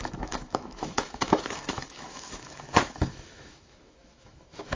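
Hands handling a cardboard 2019 Clearly Authentic trading-card box: a run of small clicks, scratches and taps, with one louder knock about three seconds in.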